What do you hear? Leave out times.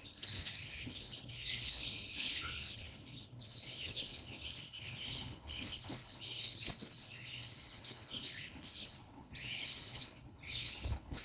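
Buxtoni white-eye (pleci) calling on and on in a cage.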